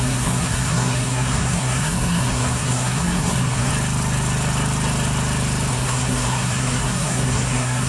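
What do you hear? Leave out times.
Riding lawn mower's engine running steadily and loud, its low hum unchanging, heard close up from the driver's seat.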